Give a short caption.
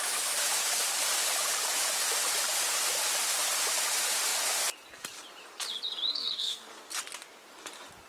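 Rushing water of a bush stream, heard in a string of abrupt cuts: a softer steady rush.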